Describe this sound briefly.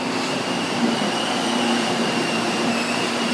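Electric subway trains running through a station. Under it is a steady electric hum and whine.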